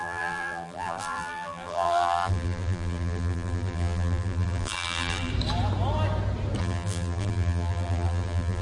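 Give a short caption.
Ballpark sound.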